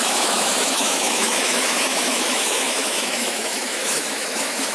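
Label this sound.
stream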